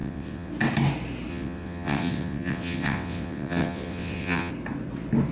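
A string of sharp, irregular clicks and taps, about nine in all, as a toddler's finger pokes and pushes down the plastic straw spout on the lid of a stainless steel kids' water bottle.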